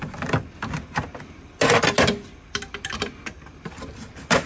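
Plastic clicks and knocks of refillable ink cartridges being handled and pushed into a Ricoh printer's cartridge bay. There is a loud cluster of knocks about two seconds in and a single sharp click near the end.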